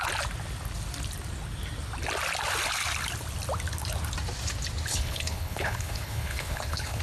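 Water streaming and dripping off a gill net as it is lifted out of a canal by hand, with a short splash right at the start and a longer, louder splash about two seconds in.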